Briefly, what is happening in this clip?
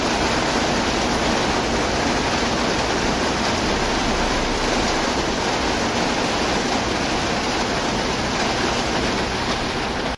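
Heavy tropical rain pouring down, a steady dense hiss.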